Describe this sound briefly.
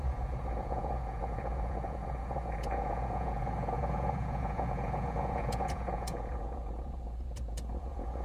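Toyota Hiace blower fan, newly fitted with two replacement bearings, under test. First come clicks and rustling of handling.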